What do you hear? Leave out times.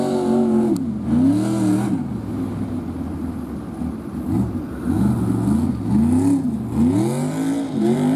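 Big-horsepower lifted Jeep's engine revving hard again and again, its pitch rising and falling in repeated sweeps.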